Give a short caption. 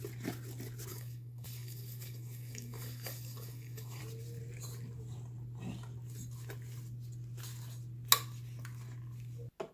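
A plastic-gloved hand rubbing salt over a raw whole chicken in a steel bowl: irregular bursts of rustling and squishing of glove on wet skin.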